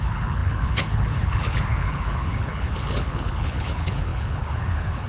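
A garden tool digging into soil in a border: a few short scrapes and clicks as it strikes earth and stones, over a low steady rumble.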